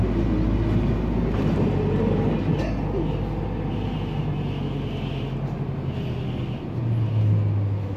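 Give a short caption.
Inside a Temsa MD9 LE city bus under way: the four-stroke diesel engine drones low while the Allison six-speed automatic transmission whines, its pitch rising as the bus accelerates and dropping at each gear change.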